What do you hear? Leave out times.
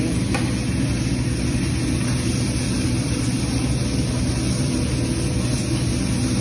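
Steak and vegetables sizzling on a teppanyaki flat-top griddle under a steady low hum, with faint room chatter.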